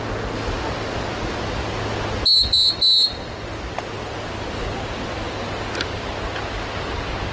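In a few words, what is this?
whistle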